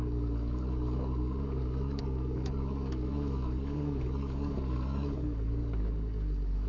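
Jeep Wrangler engine running at a steady, low road speed while driving slowly along a gravel trail, with a few sharp clicks of gravel stones under the tires.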